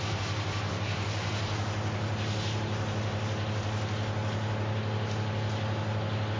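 Meadows No. 1 circular sawmill blade cutting through a log, driven by a Cummins diesel engine running steadily under load. The harsh cutting noise stops abruptly near the end as the blade clears the cut, leaving the engine and spinning blade running.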